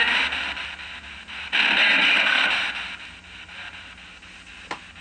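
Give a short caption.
P-SB7 spirit box sweeping through FM radio stations, played through a small amplifier.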